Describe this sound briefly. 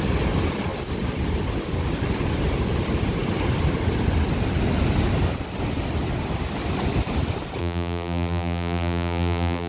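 Flood water rushing down a dam spillway through its lifted crest gates and crashing into spray below.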